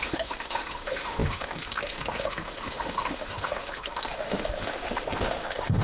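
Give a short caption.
Diesel squirted from a squeeze bottle through a Racor fuel filter housing, splashing and trickling through the glass bowl into a funnel below to rinse out dirt.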